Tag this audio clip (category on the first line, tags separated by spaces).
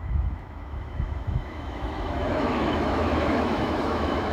Soundscapes > Urban
Railway Field-recording